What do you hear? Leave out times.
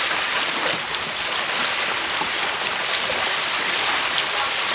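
Steady outdoor background hiss.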